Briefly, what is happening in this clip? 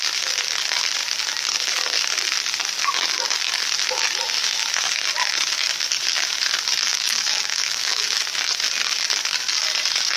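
Light rain falling, a steady fine crackling patter of drops.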